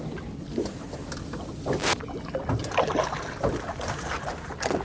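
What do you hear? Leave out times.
Scattered clicks and knocks of a fluke being handled and measured on a fiberglass boat.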